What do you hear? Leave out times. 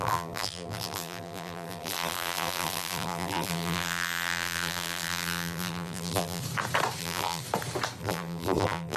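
Hands working a clip-lock plastic food container, with the latches and lid clicking and snapping, and a plastic cereal bag crinkling. Dry cereal squares pour into the container in rustling, rattling rushes.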